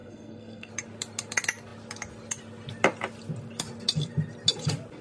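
A metal utensil stirring chunks of beef and konnyaku in a stainless steel saucepan, clinking and scraping against the pot in a run of irregular sharp clicks.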